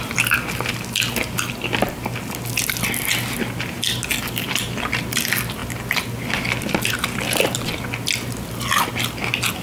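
Someone eating crispy fried chicken wings: bites and chewing with many short, irregular crunches of the fried crust.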